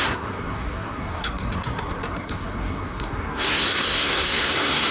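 Drinking coconut water straight from a cracked coconut shell: a run of small clicks as he swallows, then a steady hissing slurp for the last second and a half or so.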